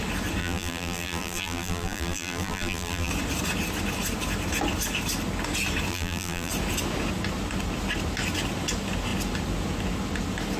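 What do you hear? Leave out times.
Tiny metal spoon stirring a mixture in a miniature stainless-steel bowl, scraping and clinking faintly against the metal.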